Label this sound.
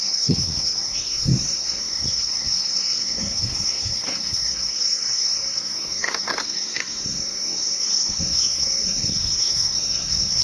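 insects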